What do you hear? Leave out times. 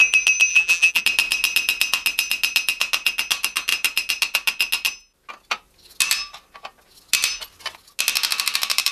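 Metalworking on steel armor plates.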